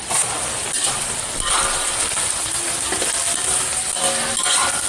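Melinjo leaves sizzling in hot oil in a steel wok while a metal spatula stirs them, scraping and clanking against the wok several times. The loudest clank comes about one and a half seconds in and rings briefly.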